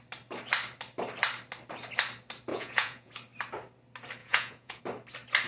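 Nerf foam-dart blaster being fired shot after shot, a rapid, irregular run of sharp clacks and pops about three a second, emptying its magazine.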